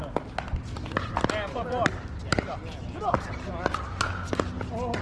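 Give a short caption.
Pickleball paddles striking a plastic pickleball during a rally.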